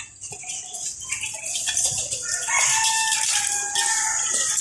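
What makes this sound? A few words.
rooster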